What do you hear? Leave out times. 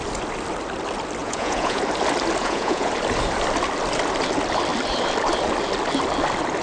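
Shallow river water rushing and splashing around a wading angler, a steady noise.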